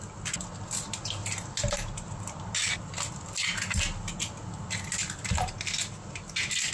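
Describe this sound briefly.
Eggs being cracked one after another on the rim of a mixing bowl: a scattered series of short, sharp shell cracks and clicks.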